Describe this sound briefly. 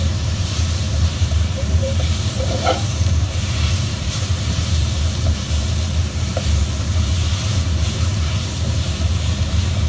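Chicken and vegetables sizzling in a hot wok while a spatula stirs and scrapes them, with a few sharp clicks of the spatula against the pan.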